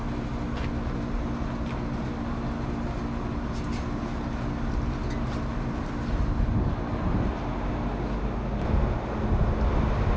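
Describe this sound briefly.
Boom crane truck's engine running steadily to drive the hydraulic boom while it lifts an air-conditioner condenser unit.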